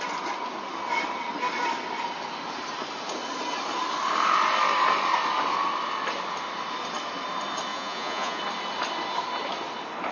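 Alstom Citadis X05 electric light-rail tram moving past at close range: a steady whine over rolling wheel-on-rail noise, loudest about three and a half to five and a half seconds in.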